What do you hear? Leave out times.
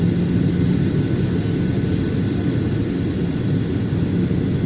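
Airliner cabin noise on descent: the steady low rumble of the jet engines and airflow heard from inside the cabin.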